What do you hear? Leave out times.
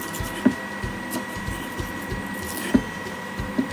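Kitchen knife chopping green onion on a wooden cutting board: irregular knocks of the blade against the board, two of them louder.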